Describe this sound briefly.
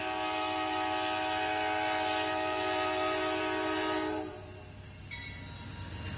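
Train air horn sounding a chord in a long, long, short, long sequence, the pattern used at a grade crossing, over the low rumble of the train.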